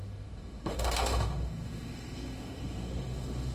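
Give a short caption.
A steady low mechanical hum, like a motor running.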